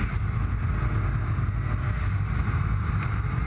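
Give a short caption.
Steady low rumble of wind buffeting and road noise on a camera mounted just above the road surface of a fast-moving racing vehicle.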